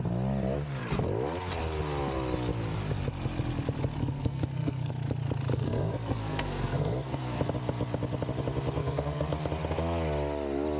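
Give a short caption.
Vintage trials motorcycle engine revving up and down over and over, its pitch rising and falling.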